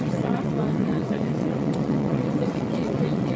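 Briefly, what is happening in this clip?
Steady cabin noise of an Airbus A320 on approach, heard from a window seat over the wing: the engines and rushing air make an even roar.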